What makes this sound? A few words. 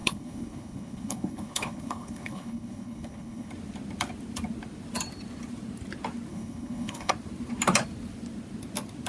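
knitting machine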